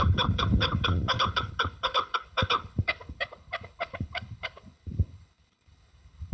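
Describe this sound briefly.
Chukar partridge calling.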